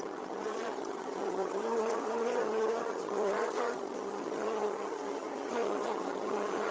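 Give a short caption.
Honeybee colony buzzing at its nest entrance in a stone wall: many wingbeats blend into a steady, wavering drone, swelling briefly several times as single bees fly close.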